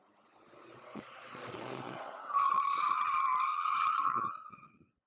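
Front-wheel-drive car approaching with its engine growing louder, then its tyres squeal loudly for about two seconds as it is thrown into an oversteer slide through the bend, fading as it goes away.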